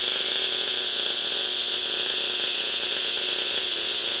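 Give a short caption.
O.S. 50 Hyper two-stroke glow engine of a Hirobo SDX 50 nitro RC helicopter running steadily on the ground with the rotor turning, with a high whine over the engine note.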